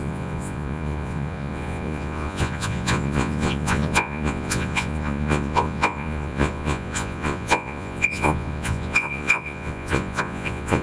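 Stone pestle mashing roasted tomatoes and sliced onion in a stone mortar: wet pounding with sharp clicks of stone knocking on stone, a few each second and uneven, starting about two seconds in.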